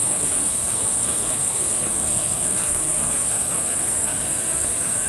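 Insects trilling in one steady, high-pitched, unbroken drone.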